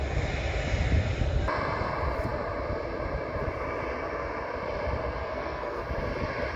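Jet airliner engine noise: a low rumble from a distant airliner on the runway, then, from an abrupt change about one and a half seconds in, the steady engine whine of an easyJet Airbus A320-family jet rolling along the runway.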